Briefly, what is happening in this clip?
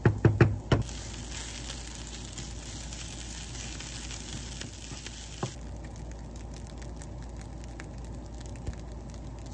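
Santoku knife chopping garlic on a plastic cutting board, a run of quick taps with a few louder knocks.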